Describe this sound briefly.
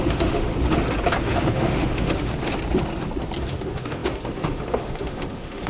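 Truck driving over rough field ground, heard from inside the cab: a steady engine and road rumble with frequent small rattles and knocks as it bumps along.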